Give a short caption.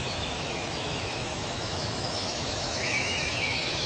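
Birds calling over a steady background hiss.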